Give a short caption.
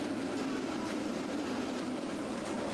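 A Konstal 105N-type tram runs along street-embedded track past the camera.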